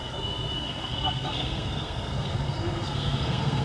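Steady low rumble of background noise with faint, scattered voices in the pause between a speaker's sentences.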